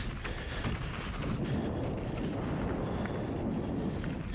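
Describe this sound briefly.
Wind rushing over the camera microphone and a mountain bike's knobby tyres rolling fast over dry dirt on a downhill run.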